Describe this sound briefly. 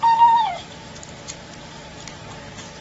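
A kitten eating dry kibble: a few faint crunching clicks.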